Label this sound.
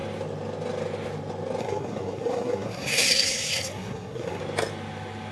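wood lathe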